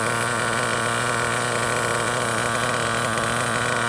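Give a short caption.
Glow-fuel engine of a nitro Stampede RC truck idling steadily.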